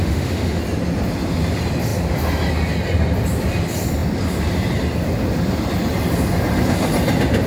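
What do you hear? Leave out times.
Double-stack intermodal freight cars rolling past: a steady rumble and clatter of steel wheels on the rails, with a few sharp clicks scattered through.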